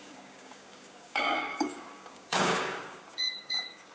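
A glass Pyrex measuring jug clinks down inside a Sharp microwave oven, the microwave door shuts with a thud, and then the keypad gives a few short beeps as the heating time is keyed in.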